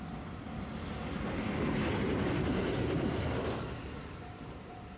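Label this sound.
crossing bell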